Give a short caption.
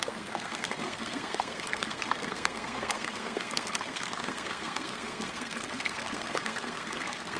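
Shallow rocky stream flowing and trickling over stones, a steady rush with small scattered ticks of water.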